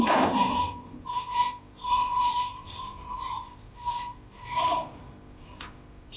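Breathy whistle-like tone held at one pitch, sounding as a string of short notes with a hiss of breath over each, and a louder rustle near the start.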